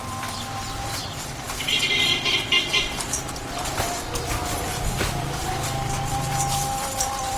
Horse Carriage Through Edfu Egypt
Horse carriage ride through streets of Edfu Egypt
carriage, coach, ambient, ride, temple, soundscape, Nile, city, streets, field-recording, crowd, ambience, traffic, equine, atmosphere, horses, clip, ambiance, hooves, Egypt, Arabic, general-noise, clop, urban, horse, buggy, street, Edfu, people, noise